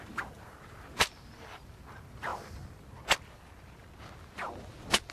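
Bullwhip cracked three times, about two seconds apart: each crack is a sharp snap, with a softer swish shortly before it.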